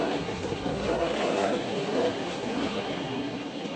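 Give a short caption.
Motocross dirt bike engine, close up from the rider's helmet, revving hard and falling away again and again as the throttle is opened and shut over the jumps and turns of a dirt track.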